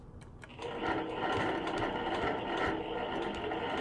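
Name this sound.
quilting machine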